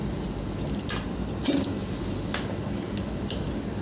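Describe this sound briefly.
Scattered light clicks and taps of a laptop motherboard, its charger cable and plug, and a small power-button board being handled on a work mat.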